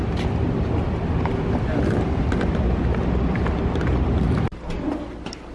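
Low, steady rumble of a car, heard from inside it, with small clicks and rustles of things being handled. About four and a half seconds in it cuts off abruptly to a much quieter room.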